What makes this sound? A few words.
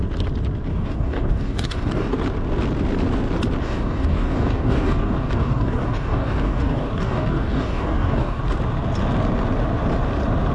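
wind noise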